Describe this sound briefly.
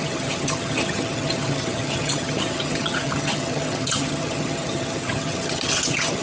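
Crisp lettuce-leaf wrap of chicken salad being bitten and chewed close to the microphone: scattered crunches and mouth clicks.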